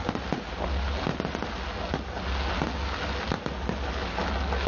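Japanese starmine fireworks barrage: aerial shells bursting in quick succession, a string of sharp bangs at irregular intervals, several within a second at times, over a steady low rumble.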